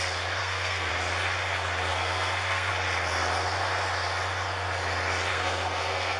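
CAT Challenger MT755B rubber-tracked tractor running close by: a loud, steady low engine drone under a dense, even mechanical noise.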